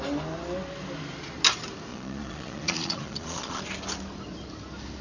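A few light metallic clicks and taps as a wire fan guard is handled on a steel bicycle rim, the sharpest about one and a half seconds in, over a steady low rumble.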